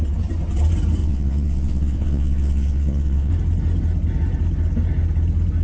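Chevrolet Camaro's engine and road noise heard inside the car's cabin, which has almost no soundproofing: a steady, loud low rumble while driving.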